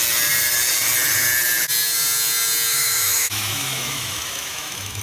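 Angle grinder with a cutting disc slicing through the steel exhaust pipe to cut off the old tailpipe tip: a steady, high-pitched grinding hiss that breaks off abruptly about three and a half seconds in.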